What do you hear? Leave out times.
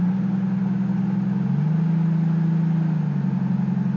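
Car engine and road drone heard from inside the cabin while driving on a highway: a steady low hum whose pitch dips and climbs back up several times, with a few faint clicks.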